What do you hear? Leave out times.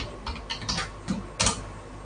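Typing on a computer keyboard.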